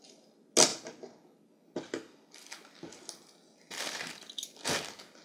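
Handling noise from a die-cast metal toy car turned over in the fingers: a few small sharp clicks and taps, the sharpest about half a second in and near the end, with a short scraping rustle just after three and a half seconds in.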